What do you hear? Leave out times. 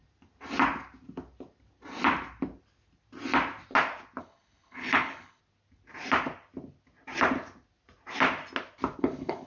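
Kitchen knife chopping peeled green papaya into chunks on a bamboo cutting board.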